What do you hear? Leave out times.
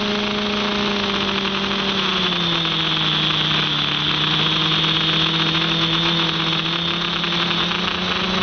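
Multirotor drone's electric motors and propellers humming steadily, heard from a camera mounted on the craft.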